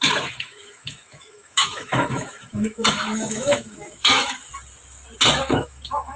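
Metal spatula scraping and clanking against a wok while stirring chicken pieces, in irregular strokes about once a second.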